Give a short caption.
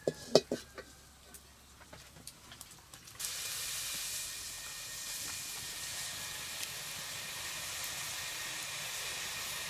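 Food sizzling in a hot pan.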